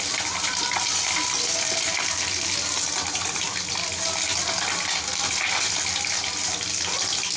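Oil sizzling in a hot kadai as fried fish is lifted out, with a spatula scraping and clicking against the pan. The steady frying hiss is the sign of fish that is done and being taken off the heat.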